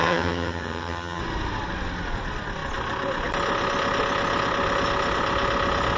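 The diesel engine of a Kubota M6040SU tractor running steadily. A steady higher tone joins it about three seconds in.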